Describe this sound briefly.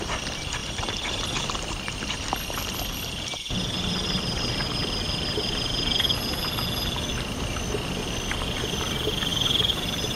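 Night forest sound.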